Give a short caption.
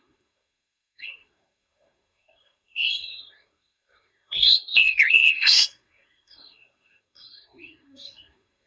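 Male Oriental magpie-robin (kacer) singing: four loud bursts of fast, varied whistled notes sweeping up and down, with short single chirps scattered between them.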